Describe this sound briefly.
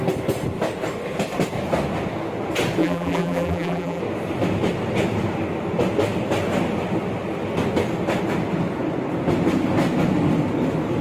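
Passenger coach of a superfast express train running at speed, heard from inside by the window.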